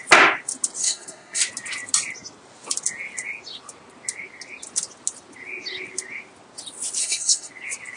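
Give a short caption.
Scratchy clicks and rustles of copper magnet wire being worked by hand into the slots of a motor stator during a rewind.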